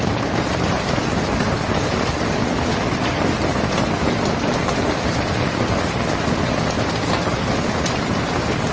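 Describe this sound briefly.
Very heavy rain pouring down steadily, a dense even hiss of falling water, with no thunder.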